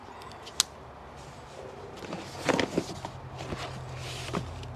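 Small cardboard box being slit open with a pocket knife and its flaps pulled open: scattered scrapes, rustles and knocks, with a sharp click about half a second in.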